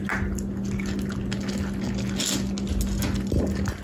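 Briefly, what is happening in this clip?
Shetland sheepdog puppies crunching dry kibble from a stainless steel feeding bowl, with scattered clicks and clinks of kibble and teeth against the metal, over a low steady hum.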